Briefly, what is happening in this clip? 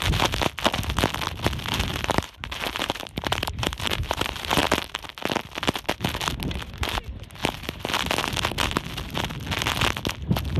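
Strong blizzard wind buffeting the microphone: a loud, continuous crackling rumble that surges and briefly drops out with the gusts.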